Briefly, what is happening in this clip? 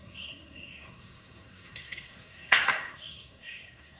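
Mostly quiet, broken by two short clinks of kitchenware.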